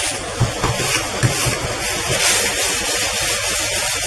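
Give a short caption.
Small craft sponge rubbed over cardstock in small circular motions to work ink into it: a faint, steady scratchy rubbing with a few light knocks.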